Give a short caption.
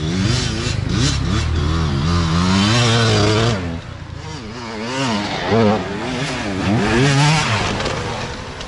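Dirt bike engines revving up and down hard as riders pass close by one after another. The pitch rises and falls again and again.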